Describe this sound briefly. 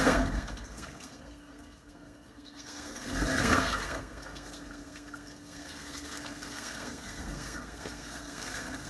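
Water from a Bosch dishwasher's spray arms splashing and drumming against the racks and tub walls mid-wash, heard from inside the machine, with a steady hum underneath.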